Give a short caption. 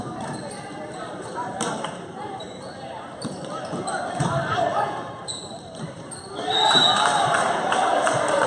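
A basketball bouncing on a gym floor during play, with spectators' voices and shouts echoing around the hall.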